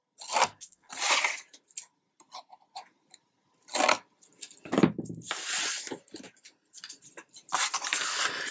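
Scissors snipping the corners off a cardstock frame, several short separate cuts in the first half, then paper sliding and rustling across a cutting mat as the cut-off pieces are swept aside and the card is handled.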